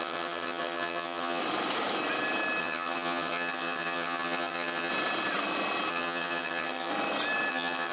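Self-propelled passenger boarding stairs moving under their pedestrian-controlled drive: a steady mechanical running noise, with a two-tone warning beeper sounding about once a second from about one and a half seconds in.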